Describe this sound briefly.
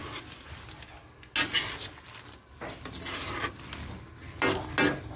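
Metal ladle stirring shrimp in a metal pan, scraping and knocking against the pan.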